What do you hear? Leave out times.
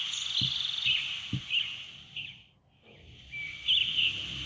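Nature-sounds ambience track: a dense chorus of chirping, trilling calls from frogs and birds over a steady outdoor hiss.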